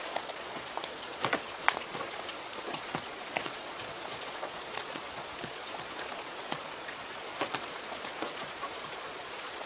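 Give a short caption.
Gentle rain falling steadily, with many separate drops tapping sharply at irregular moments through the even hiss.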